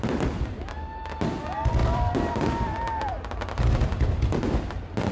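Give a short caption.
Aerial fireworks display: a rapid, irregular series of shell bursts with booms and dense crackling between them.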